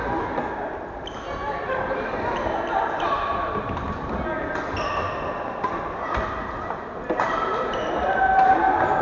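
Badminton rackets striking a shuttlecock in a rally: sharp hits every second or two, ringing in a large hall. The loudest smash comes near the end, with players' voices in the background.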